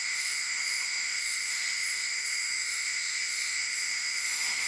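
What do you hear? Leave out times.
Steady night chorus of crickets and other insects.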